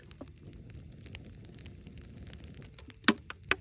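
Small campfire of twigs and dry leaves crackling, with scattered small snaps and two louder pops near the end.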